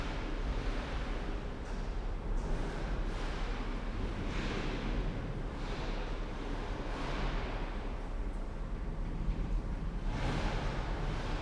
Schwaighofen, Neu-Ulm, Deutschland - 2 floor of the HNU
A recording made while Students are on holiday at the university of applied sciences
14 December 2013, 00:41